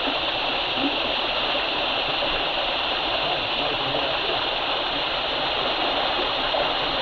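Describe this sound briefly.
Creek water running over rocks, a steady, even rush with no breaks.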